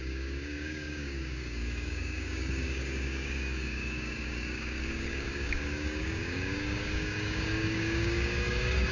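Suzuki GSX-R750 inline-four motorcycle engine pulling away at low revs, its pitch rising about two-thirds of the way through as it accelerates, then holding steady as speed and wind rumble on the helmet camera build.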